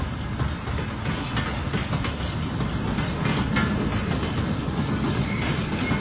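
Model train rolling past on plastic track: a steady rumble with a quick, uneven run of clicks as the wheels cross the rail joints, and a thin high whine joining about two-thirds of the way in. The sound cuts off suddenly just before the end.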